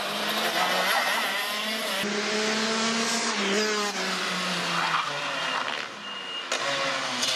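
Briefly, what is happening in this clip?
Shifter karts' two-stroke engines at high revs through the corners, the pitch rising under acceleration and dropping off on the brakes and at the shifts.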